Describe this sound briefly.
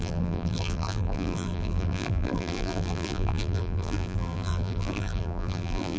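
Close-up chewing and mouth sounds of people eating fried chicken.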